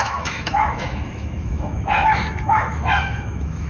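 A dog barking: a string of short, high barks, about seven spread over the few seconds.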